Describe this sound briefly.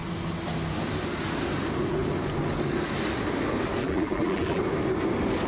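Lisbon tram running on its rails, heard from on board: a steady rumble of wheels and motor.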